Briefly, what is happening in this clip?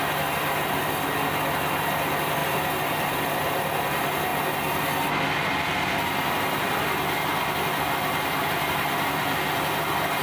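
Sawmill band saw running steadily, its blade ripping through red meranti timber.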